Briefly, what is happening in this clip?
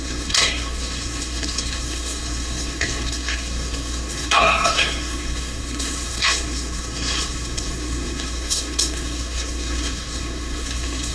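Cauliflower fritters frying in oil in a skillet, a steady sizzle throughout. A metal utensil clicks and scrapes against the pan about a dozen times as the fritters are worked.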